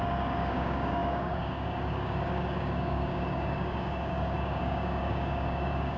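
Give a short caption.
Tractor engine running steadily while it hauls and backs a dump trailer loaded with silage.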